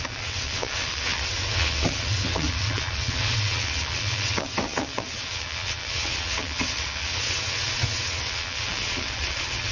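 Chopped vegetables and scrambled egg sizzling in a hot pan, with a metal spatula scraping and knocking against the pan now and then as they are stirred. A low steady hum runs underneath.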